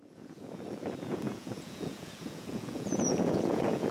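Wind buffeting the camera microphone, fading in from silence and growing louder, with a single brief high chirp about three seconds in.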